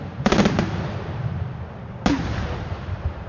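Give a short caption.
Aerial fireworks display.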